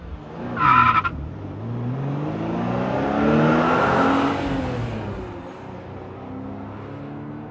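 A car: a brief tyre screech about half a second in, then an engine revving up, swelling in loudness and pitch to a peak near the middle and fading away.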